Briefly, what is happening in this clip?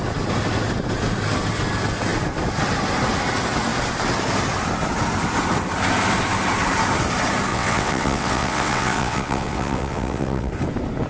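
Tatra 813 trial truck's diesel engine working hard under load as it climbs a steep, brushy slope.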